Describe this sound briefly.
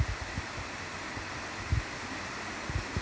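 Steady hiss of background noise with soft, irregular low thumps scattered through it.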